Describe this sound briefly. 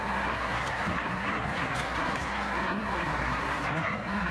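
An engine runs steadily while an excavator bucket presses down on a boat, with several sharp cracks and crunches as the boat's cabin is crushed.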